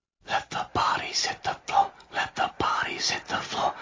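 A whispered voice with sharp clicks among it, starting about half a second in.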